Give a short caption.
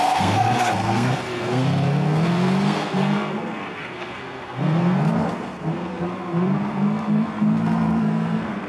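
Renault Clio rally car engine revving hard, its pitch climbing and dropping over and over through gear changes and lifts.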